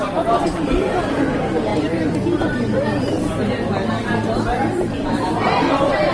Caminando por la calle Calderería Nueva, Granada - Paisaje sonoro Calle Calderería Nueva
Calle Calderería Nueva, 18010 Granada.
Caminando calle abajo. Grabado con ZOOM-H1.